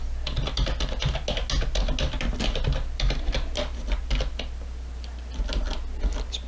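Typing on a computer keyboard: a quick run of key clicks that thins out to scattered keystrokes over the last few seconds.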